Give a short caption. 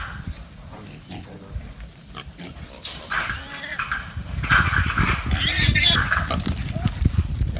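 Trapped feral hogs grunting and squealing.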